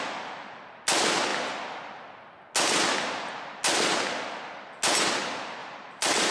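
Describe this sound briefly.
Eleven single gunshots from a PSA 7.5-inch AR pistol.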